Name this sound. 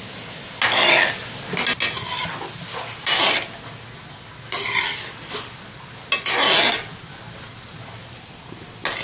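cooking utensil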